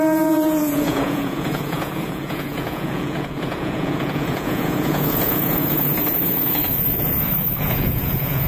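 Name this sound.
train horn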